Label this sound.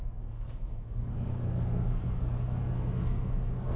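rumble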